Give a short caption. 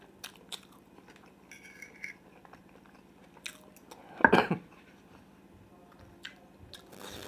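Close-miked chewing, crunching and biting of fried potatoes and salad.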